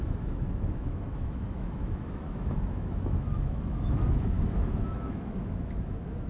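Wind rumbling on the microphone of a bike-mounted GoPro while riding along a road, mixed with general street and traffic noise.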